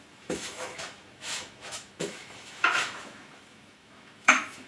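About five sharp clicks and knocks from handling a stopped wood lathe's headstock and the large wooden bowl mounted on it, spaced irregularly, the loudest near the end.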